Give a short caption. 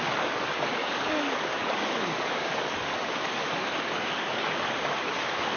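River water rushing steadily, an even hiss.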